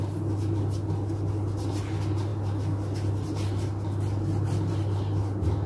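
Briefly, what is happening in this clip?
Paintbrush stroked quickly back and forth across paper, laying on black paint: faint, quick, irregular scratchy swishes over a steady low hum.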